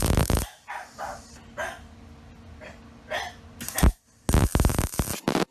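MIG welder tack-welding steel horseshoes together, the arc crackling in short bursts. One tack lasts about a second near the start, a brief one comes around three and a half seconds in, and several more follow in quick succession in the last two seconds.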